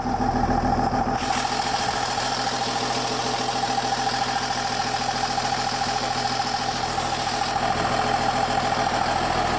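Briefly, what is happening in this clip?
Caterpillar 938H wheel loader's C6.6 diesel engine running steadily, heard close up in the open engine bay, with a steady whine over the engine note.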